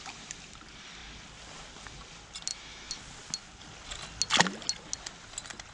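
A small trout drops off the hook into the water with a single splash about four and a half seconds in, over a low steady background with a few light ticks.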